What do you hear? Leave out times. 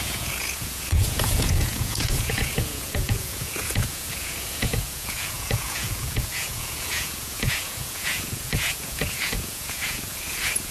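Domestic cat purring close by while being brushed with a rubber-bristled brush, the brush strokes coming as short, repeated swishes.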